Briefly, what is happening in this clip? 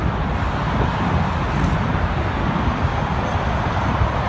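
Steady rumble of road traffic, with no distinct event standing out.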